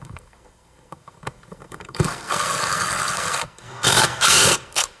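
Socket wrench turning out the stator mounting bolts in an engine's stator cover: a run of rapid ratcheting about halfway through, then louder bursts near the end.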